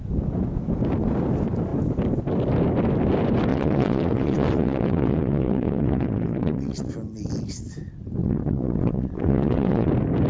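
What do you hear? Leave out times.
Wind buffeting the microphone: a heavy low rumble that swells and dips unevenly, with brief rustles now and then.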